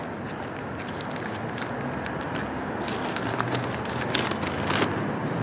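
Steady outdoor city background noise, with a few light clicks and rustles as a leather handbag is rummaged through and a sheet of paper is handled.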